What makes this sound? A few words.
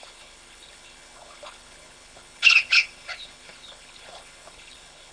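bird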